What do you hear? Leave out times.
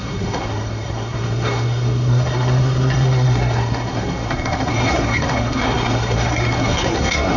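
Inside a vehicle driving off-road: the engine runs low and steady while the cabin rattles and clatters over rough ground.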